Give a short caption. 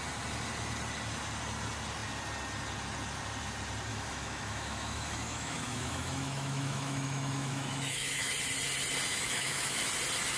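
Ingersoll Rand compressor's engine running steadily just after starting.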